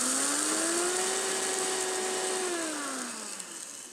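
Personal blender motor running with a press-down grinding cup, regrinding coarse black peppercorn pieces into a finer, even grind. The motor whine rises in pitch over the first second, holds steady, then falls and winds down from about three seconds in.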